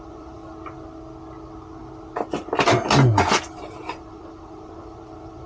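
A short clatter of knocks and clicks lasting about a second and a half, starting a little under two and a half seconds in: a plastic ice-fishing tip-up being handled and lifted off the hole. A faint steady hum runs underneath.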